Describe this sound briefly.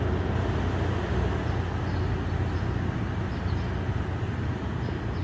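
KiHa 183 series diesel multiple unit pulling out of the station.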